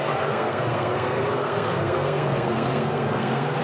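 Semi-late model dirt-track race cars' V8 engines running at speed together: a loud, steady engine drone whose pitch wavers slightly as the cars pass.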